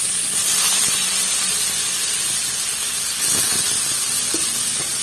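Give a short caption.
Chopped onion frying in hot oil with cumin, a dried red chilli and a bay leaf in a steel kadai: a steady sizzle.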